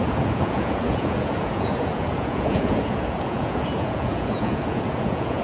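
Steady, even rushing noise with no speech, holding level throughout, with a few faint high chirps.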